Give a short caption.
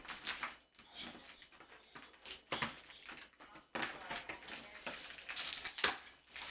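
Large kitchen knife cutting through packing tape and cardboard on a big shipping box: irregular scraping and scratching strokes, with sharp clicks as the blade catches and drags.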